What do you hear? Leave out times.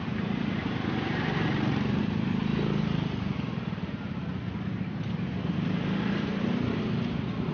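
Steady low rumble of motor-vehicle engine noise.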